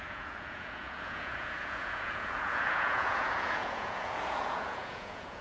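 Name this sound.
jet engine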